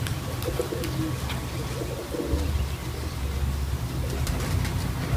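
Pigeons cooing, two short bouts in the first half, over a steady low rumble that grows louder about two and a half seconds in and again near the end.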